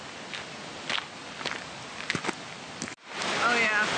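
Footsteps on a gravel path, a step about every half second, over a steady outdoor hiss. About three seconds in the sound cuts off abruptly and a louder, steady rush of a small waterfall takes over, with a voice beginning over it.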